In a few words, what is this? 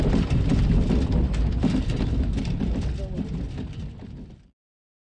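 wind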